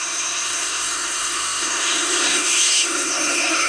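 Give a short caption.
Handheld rotary tool running continuously while drilling holes through a fiberglass bulkhead.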